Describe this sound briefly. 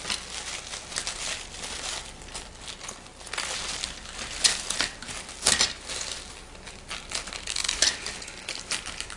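Thin clear plastic film crinkling in irregular bursts as it is handled and trimmed away with scissors.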